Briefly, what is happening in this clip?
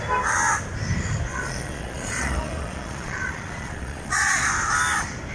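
Crows cawing, harsh calls in clusters of two or three.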